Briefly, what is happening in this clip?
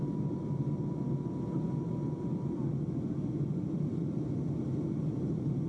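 Steady cabin noise of a Boeing 757-200 airliner descending on approach to land: a low, even rumble of jet engines and airflow.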